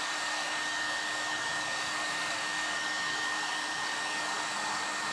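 Handheld dryer running steadily, blowing air over freshly painted craft work to dry the paint: a loud, even rush of air with a steady high whine, broken for a moment near the end.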